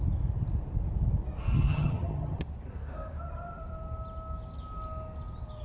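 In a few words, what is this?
bird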